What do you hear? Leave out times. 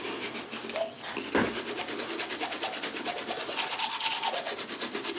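Manual toothbrush scrubbing teeth.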